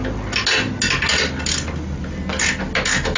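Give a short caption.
Hand wrench working the ATV rear axle adjuster bolts and nuts loose: a run of irregular metallic clicks and clinks, some in quick clusters.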